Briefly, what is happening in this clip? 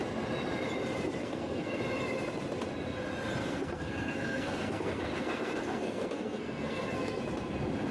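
Intermodal freight train's cars rolling past: a steady rumble and clatter of steel wheels on the rails.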